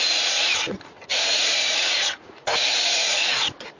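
Miter saw blade, set at a 30-degree bevel, spinning and cutting into the end of a pine 4x4, a steady hiss. It comes in several short stretches separated by brief silences.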